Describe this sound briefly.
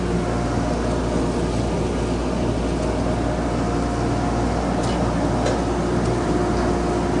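Forge blower running steadily, a continuous hum with a faint steady tone, driving air into the coke fire to bring the pieces up to welding heat.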